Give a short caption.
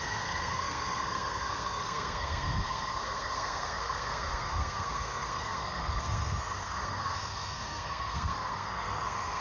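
Pressure washer spraying through a foam cannon: a steady loud hiss.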